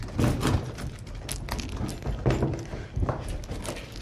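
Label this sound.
knocks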